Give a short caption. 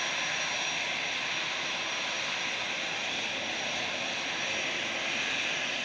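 Twin jet engines of an Airbus A320-family airliner running at taxi thrust while it lines up on the runway.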